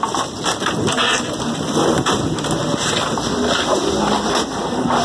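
Crushed ice rattling and crunching as sacks of ice are loaded into a fishing boat's ice hold, with irregular sharp knocks throughout.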